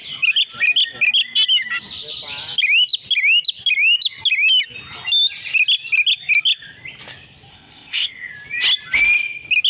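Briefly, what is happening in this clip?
Oriental magpie-robin singing loudly in fast runs of repeated chirped and whistled notes, broken by short pauses.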